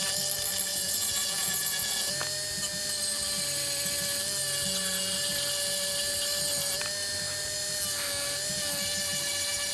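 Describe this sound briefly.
Handheld rotary tool with a sanding drum running steadily at high speed, grinding down a hardened patch of instant noodles and superglue. Its whine wavers and sags a little in pitch now and then as it is pressed into the work.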